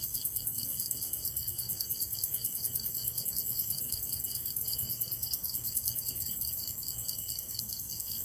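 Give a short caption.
Night insect chorus: crickets trilling in fast, even pulses, with a few short pauses, over a steady high hiss of other insects.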